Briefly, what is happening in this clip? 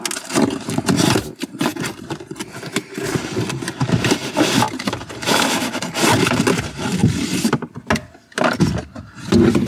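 Cardboard product box being opened and handled, its contents slid out: irregular scraping, rustling and clicking.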